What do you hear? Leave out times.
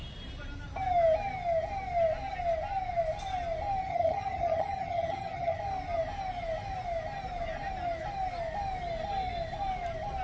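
Hand-held megaphone's siren.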